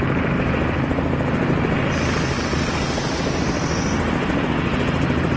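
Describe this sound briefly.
Airbus EC135 twin-turbine helicopter running at close range as it lands, with a steady low hum and heavy rushing from the main rotor and Fenestron tail rotor.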